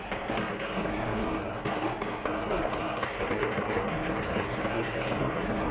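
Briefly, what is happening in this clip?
Paintball markers firing in rapid, irregular volleys, with shots and ball impacts overlapping into a dense clatter.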